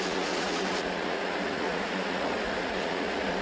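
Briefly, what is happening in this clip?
A steady machine hum with several fixed pitches, like a fan motor running.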